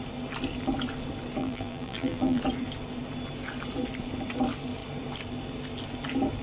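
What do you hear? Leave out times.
A spatula stirring and folding fettuccine and chicken through a thick, creamy sauce in a nonstick pan: irregular wet squelches and soft taps against the pan, over a steady low hum.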